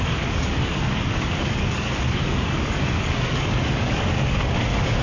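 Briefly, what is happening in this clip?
Heavy thunderstorm rain falling steadily.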